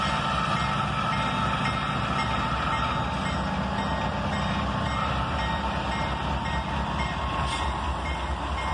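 CSX diesel-electric locomotive rolling slowly past at close range, its engine giving a steady low rumble with a faint steady whine above it.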